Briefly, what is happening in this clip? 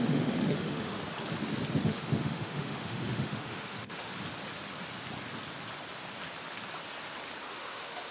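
Thunderstorm: steady rain with three long rolls of thunder.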